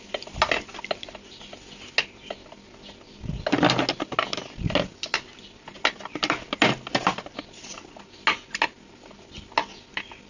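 Wet hand-handling of duck eggs soaked in vinegar in a glass bowl: squelching of the loosened membrane and foam, with a series of light clicks and taps as the eggs knock the bowl and are set into a plastic box. A longer wet, rustling stretch comes about four seconds in.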